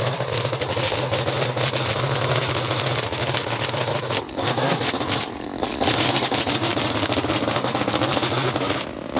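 Small gasoline engine of lawn-care equipment running steadily, with a constant rushing noise over it and a few brief dips in level about halfway through and near the end.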